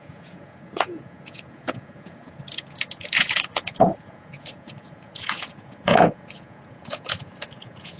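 Trading cards and a card-pack wrapper being handled: scattered light clicks and crinkles, a denser crinkling around two and a half to three and a half seconds in, and the loudest sharp snap about six seconds in as scissors cut a pack open.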